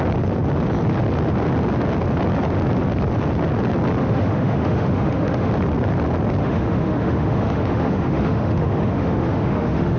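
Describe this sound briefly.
Steady running noise of a High Speed Train (InterCity 125) at speed, heard from on board: a loud, even rumble of wheels on rails with a rushing, wind-like hiss.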